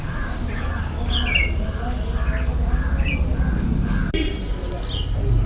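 Birds chirping in the background, a few short high chirps scattered over a low steady hum, with a brief dropout about four and a half seconds in.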